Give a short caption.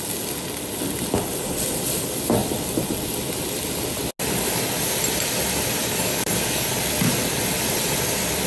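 Fish frying in hot oil: a steady sizzle.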